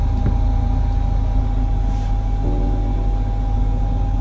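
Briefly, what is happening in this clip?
Steady low machine hum with a thin, steady higher whine over it and a few faint small clicks: the background hum of the darkroom.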